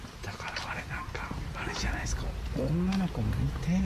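People talking in low, hushed voices, growing louder in the second half, over a low background rumble.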